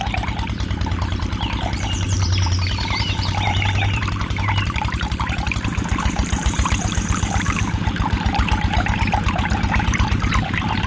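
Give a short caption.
Small stationary diesel engine running with a rapid, even putt-putt.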